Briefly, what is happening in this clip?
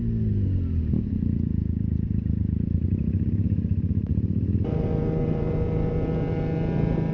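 Benelli TNT 300's parallel-twin engine through an aftermarket ixill exhaust, loud and revving. Its pitch climbs through the gears several times as it accelerates and falls as it rolls off, with abrupt jumps between clips.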